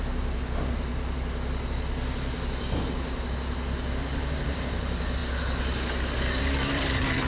amsterdam, runstraat
morning atmosphere at a small shopping street in the city center
city scapes international - social ambiences and topographic field recordings
Amsterdam, The Netherlands, 11 July 2010